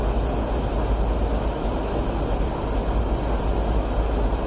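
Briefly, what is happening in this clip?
Steady loud rumble of air and engine noise inside an aerial refueling tanker's boom operator station, heaviest in the deep bass.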